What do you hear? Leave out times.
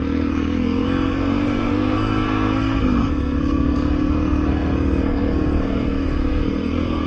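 Honda CRF250L's single-cylinder four-stroke engine running hard as the bike labours through deep soft sand, its revs rising and falling again and again.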